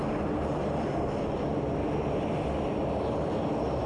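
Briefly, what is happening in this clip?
Several C-130 Hercules four-engine turboprop aircraft taxiing in a line, their engines and propellers droning steadily with a deep, multi-tone hum.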